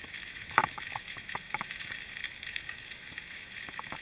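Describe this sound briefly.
Underwater ambience picked up by a mask-mounted action camera in its housing: a steady hiss with scattered, irregular sharp clicks and crackles, a few of them louder.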